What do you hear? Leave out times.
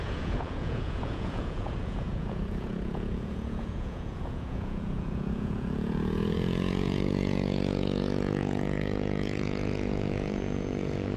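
City road traffic going by, with a steady rumble and hiss.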